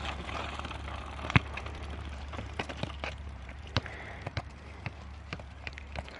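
Footballs being kicked and bouncing on asphalt: one loud thud about one and a half seconds in, then scattered lighter thuds and taps through the rest, over a low steady rumble.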